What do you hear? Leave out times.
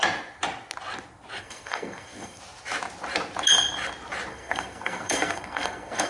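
Irregular rubbing, tapping and clicking as copper refrigerant pipes and their flare-nut fittings are handled and fitted by hand behind a split air conditioner's indoor unit.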